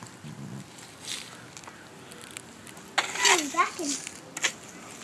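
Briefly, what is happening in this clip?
Small plastic rake scratching through garden soil and dead leaves in faint, scattered strokes.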